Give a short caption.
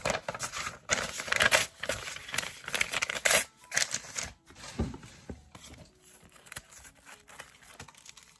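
Paper mail and envelopes being handled.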